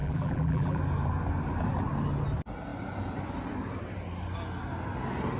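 Road traffic on a wide multi-lane street: cars and trucks passing with a steady engine and tyre hum, broken by a sudden brief dropout a little under halfway through.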